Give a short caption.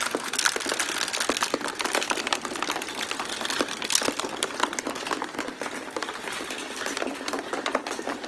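Many marbles spinning round the clear plastic funnels of a marble run and rolling through its plastic tubes and tracks: a continuous rolling whirr with dense, rapid clicking and rattling as the marbles knock against each other and the plastic.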